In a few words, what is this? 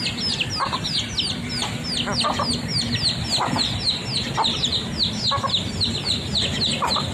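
chicken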